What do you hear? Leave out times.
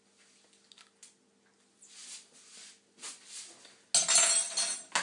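A man coughing and spluttering out a mouthful of dry ground cinnamon: a few short breaths.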